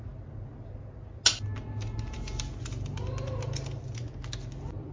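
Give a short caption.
Plastic spice sachet being handled and poured.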